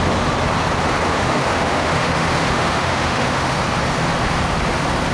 On the coast, Sound of the waves
Zoom H2n MS +XY
1 November 2014, 13:46